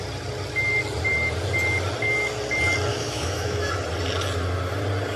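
A vehicle backup alarm beeping five times, about two beeps a second, over the steady low running of an engine.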